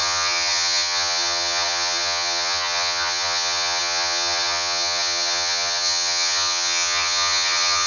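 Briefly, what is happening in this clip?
Sawmill band saw running steadily while cutting through a mahogany log: a loud, continuous hiss of blade and wood.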